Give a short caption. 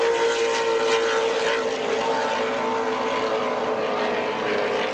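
Racing powerboat engines running at speed, a loud steady drone of several pitches that slowly sinks and rises as the boats race past.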